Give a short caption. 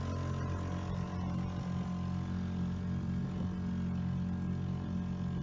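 Outboard motor running at a steady speed.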